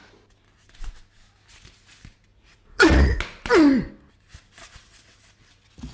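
A thump about half a second in, then two loud sounds sliding down in pitch, a little under a second apart, at about two and a half and three and a half seconds in. Light knocks and clicks from handling a stiff green mask, and one more short loud knock near the end.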